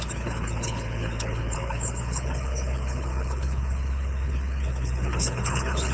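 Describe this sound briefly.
Heavy earthmoving machine's diesel engine running steadily with a deep drone that rises and falls a little in pitch as it works, with light rattling over it.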